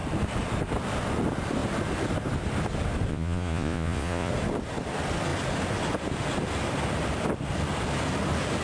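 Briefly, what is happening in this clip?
Freight train cars rolling past close by: a steady rumble and rattle of steel wheels on the rails.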